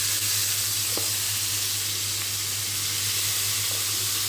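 Wet yogurt-marinated beef sizzling steadily in about two tablespoons of hot oil in a non-stick frying pan, over a steady low hum.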